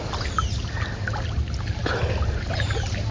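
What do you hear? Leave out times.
Water sloshing and splashing close to the microphone at the surface of a muddy mangrove channel, with a few sharper splashes, over a steady low rumble. Short high chirps come and go.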